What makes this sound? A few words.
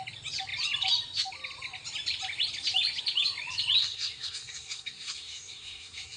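birds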